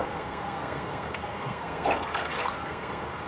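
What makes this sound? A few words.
frying oil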